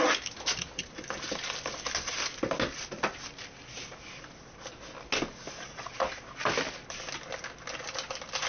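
Plastic wrapping on a Panini Impeccable football card box crinkling and tearing as the box is opened, in several sharp crackling bursts with handling noise between them.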